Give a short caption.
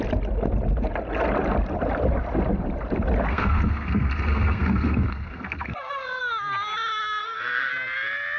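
Loud splashing and churning water, with a heavy rumble on the bow-mounted action camera's microphone, as a kayak capsizes and dunks the camera.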